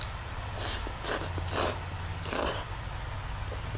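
Someone slurping spicy Korean noodles: four short, hissy slurps over about two seconds.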